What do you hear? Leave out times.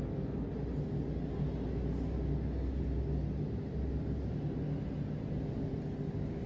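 Steady low rumble of jet aircraft and ground equipment on an airport apron, with a low droning hum.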